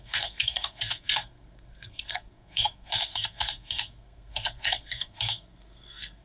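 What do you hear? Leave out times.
Typing on a computer keyboard: quick runs of keystrokes in several groups with short pauses between.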